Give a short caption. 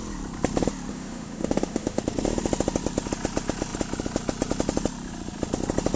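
Trials motorcycle engine heard from on the bike, running at low revs with frequent short throttle blips that rise and fall in pitch.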